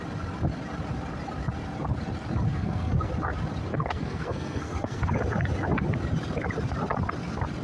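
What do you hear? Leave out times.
Wind buffeting the microphone of a moving Yamaha motorcycle, with its engine running steadily underneath at cruising speed.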